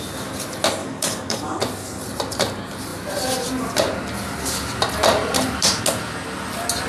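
Jowar (sorghum) flour dough being kneaded by hand with hot water in a steel plate: irregular slaps and knocks of hand and dough against the metal, a few louder strokes about three and a half, four and a half and five and a half seconds in.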